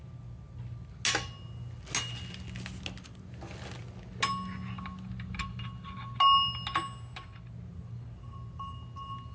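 Steel breaker bar and locking bolts knocking against a Porsche 944 flywheel as the crank-locking setup is taken apart. There are five sharp metal clinks, each leaving a bell-like ring, and the loudest comes about six and a half seconds in.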